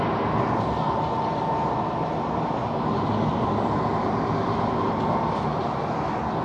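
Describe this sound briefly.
SMRT C151 metro train running steadily along the track, a continuous rumble and hiss. A faint high whine fades in and out a few times over it.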